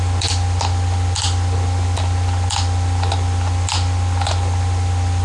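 Snowboard binding ratchet buckle clicking as the strap is ratcheted through it: about ten sharp plastic clicks, some single and some in quick pairs, roughly every half second, over a steady low electrical hum.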